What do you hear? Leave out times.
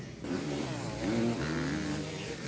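Several motocross bikes racing, their engines revving up and down with overlapping rising and falling pitches.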